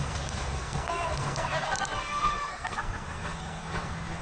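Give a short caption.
Outdoor background of a low, steady rumble.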